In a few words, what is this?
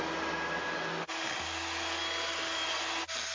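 hand mixer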